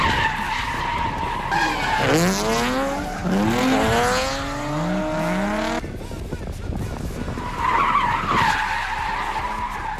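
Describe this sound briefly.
Drift cars sliding through corners: engines revving up and down with tyres screeching, in several clips cut together.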